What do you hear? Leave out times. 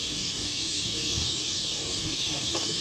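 Steady high-pitched chorus of insects buzzing without a break.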